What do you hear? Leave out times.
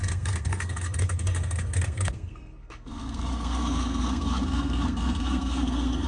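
Drag-prepped fourth-generation Chevrolet Camaro engine idling with a loud, choppy, uneven beat.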